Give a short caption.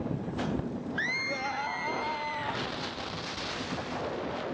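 Steel roller coaster car running on its track.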